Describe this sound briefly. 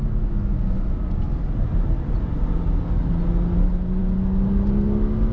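BMW M2's turbocharged straight-six engine pulling under acceleration.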